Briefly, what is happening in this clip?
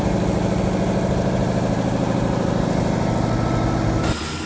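CNC machining center milling a forged steel crane wheel under coolant spray: a steady machine hum with a low pitched drone.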